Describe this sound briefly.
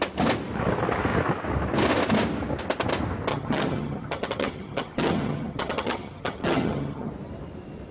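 Holy Week tambores, snare-type drums beaten out of step by many players.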